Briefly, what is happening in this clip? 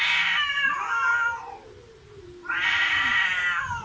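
Cats in a standoff, caterwauling.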